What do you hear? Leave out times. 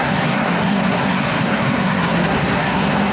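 Kubota DC93 combine harvester cutting rice, its diesel engine running steadily under load together with the threshing machinery.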